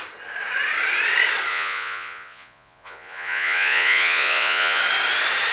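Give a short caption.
Electric drive motor of a radio-controlled toy truck whining as it accelerates in two runs.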